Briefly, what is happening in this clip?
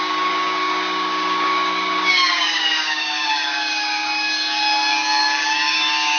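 Cutech 6-inch benchtop jointer with a carbide-insert cutterhead running with a steady motor whine.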